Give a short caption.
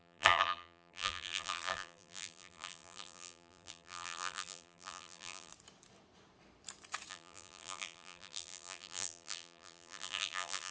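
A foil-lined plastic Cadbury Dairy Milk chocolate wrapper being crinkled and torn open by hand, in irregular bursts of crackling.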